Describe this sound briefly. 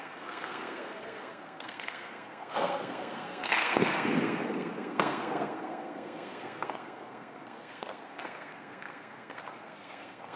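Hockey goalie skates scraping and carving the ice in repeated bursts during crease movement, several of them starting with a thud as the goalie's leg pads drop onto the ice.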